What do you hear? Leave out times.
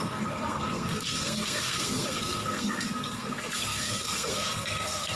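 Water running from a tap into a plastic bucket, with repeated splashes as water is scooped and poured and hits a wet concrete floor.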